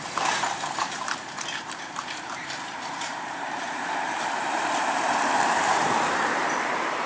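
Horse's hooves clip-clopping on a paved road, fading as the horse and cart move away; then a car passes, its noise swelling to a peak about five and a half seconds in and dying away.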